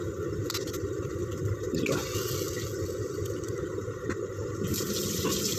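Steady sizzle of a roti frying in a hot nonstick pan, with a few light clicks. Near the end the sizzle brightens as an egg fries in the hole in the roti's middle.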